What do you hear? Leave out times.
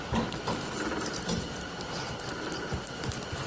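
Knife slicing along a walleye's backbone during filleting: faint, with a few soft clicks scattered through it.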